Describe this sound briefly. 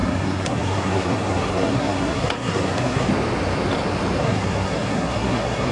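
Steady wash of city traffic noise rising from the highway far below, with a faint low hum underneath.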